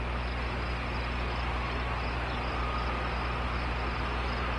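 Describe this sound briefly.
Steady outdoor background from a nest-cam microphone: a low electrical hum under a wide hiss.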